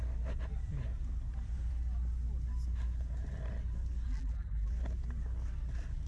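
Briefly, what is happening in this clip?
A steady low rumble throughout, with faint voices in the background.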